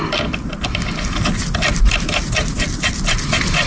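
An animal panting rapidly and evenly, about four breaths a second. A faint knock comes about two seconds in.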